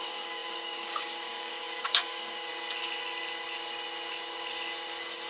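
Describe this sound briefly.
Aerosol spray can of primer hissing in a long steady spray.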